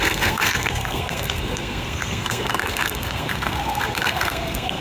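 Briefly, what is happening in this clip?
Plastic candy packet crinkling in short bursts several times as fingers work it open and dig into it, with faint bird chirps behind.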